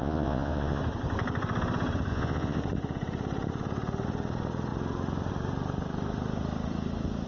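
A vehicle engine running with a rapid, even throb, dropping away near the end, with a couple of brief knocks partway through.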